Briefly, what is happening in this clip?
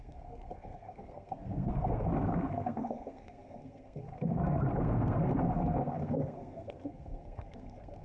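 Scuba regulator exhaust.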